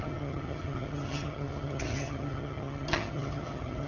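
A knife cutting a ball of wholemeal soda bread dough in two on a stainless-steel worktop, followed by hands handling the dough. A few short scraping sounds, the sharpest right at the start, sit over a steady low rumble.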